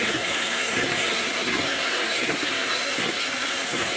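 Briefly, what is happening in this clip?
Electric hand mixer whisking a thin egg, sugar, butter and milk batter in a bowl, running steadily.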